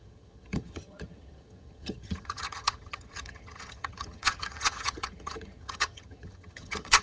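A Dayan TengYun 2x2 speedcube being turned very fast by hand during a timed solve. It makes a quick run of light plastic clicks and clacks that starts about two seconds in and goes on to the end.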